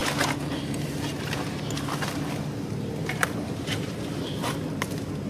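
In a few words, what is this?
leaves rustling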